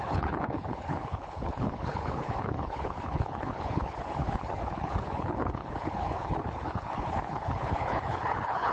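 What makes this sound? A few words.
wind noise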